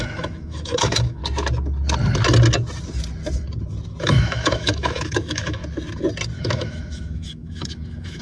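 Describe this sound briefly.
Hands working by feel at the pedal bracket under a car's dashboard, handling small plastic and metal parts: scattered clicks, taps, scrapes and rustles.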